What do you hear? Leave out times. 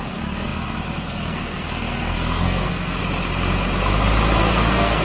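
JCB backhoe loader's diesel engine working as the front bucket pushes and levels soil, its loudness rising and falling repeatedly with the load.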